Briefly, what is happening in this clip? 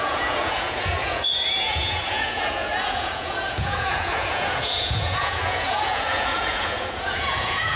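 Volleyball play in a gymnasium: a string of separate sharp thuds of the ball being struck, spread irregularly through the rally, with a steady murmur of voices in the hall.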